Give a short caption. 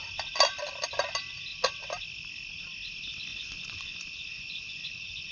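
Steady chorus of night insects in several unchanging high bands.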